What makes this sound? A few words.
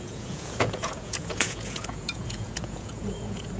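chopsticks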